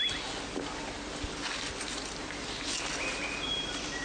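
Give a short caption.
Tropical forest ambience of birds calling.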